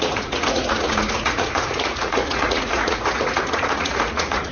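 Audience applauding, with one person clapping close by.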